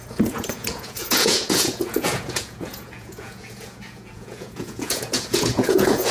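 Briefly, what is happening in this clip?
A small puppy and a large poodle playing, with bursts of barking and whimpering and quieter stretches between.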